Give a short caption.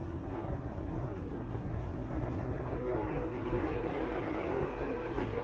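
A vehicle driving on an unpaved dirt road: steady engine and tyre noise with no breaks.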